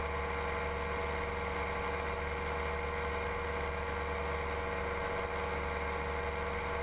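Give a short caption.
Ultralight trike's engine and propeller running steadily in flight, a constant drone that holds the same pitch and level throughout.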